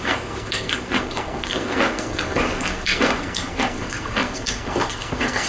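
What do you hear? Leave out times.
Close-up eating sounds from a seafood boil: wet chewing and smacking, with many short irregular clicks of clam and crab shells being picked through by hand.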